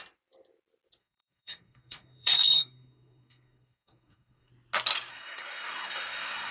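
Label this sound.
hand tools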